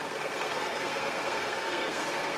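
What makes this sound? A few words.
lathe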